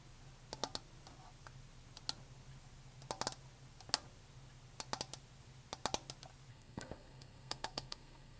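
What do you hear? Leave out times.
Long fingernails tapping on a plastic shaker bottle in sharp, irregular clicks of varying loudness.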